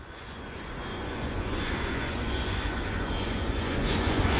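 Jet airliner passing overhead: a steady engine rumble and rush with a thin whine on top, rising from silence and growing steadily louder as it approaches.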